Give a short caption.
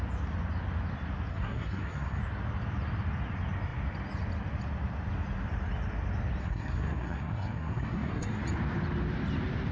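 Outdoor background noise, a steady low rumble with hiss.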